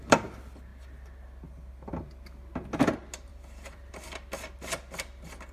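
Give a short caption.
Hard plastic knocks and clunks as a plastic accessories box is seated on a steam cleaner's metal handle.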